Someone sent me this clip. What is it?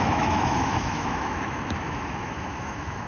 Sound effects > Vehicles
car rain 06
car, engine, rain, vehicle